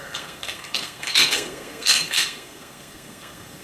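Hard plastic clicks and scrapes of a Transformers action figure's parts as a toy sword is worked into its jet mode. The sharp clicks come in a short cluster over about the first two and a half seconds.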